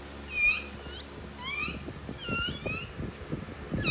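A small dog making short, high-pitched squeaky whines, about five of them roughly a second apart. Light tapping and scuffling from movement runs underneath in the second half.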